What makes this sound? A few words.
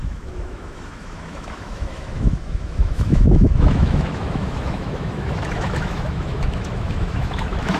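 wind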